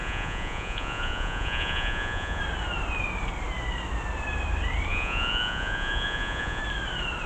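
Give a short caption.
Emergency vehicle siren in a slow wail.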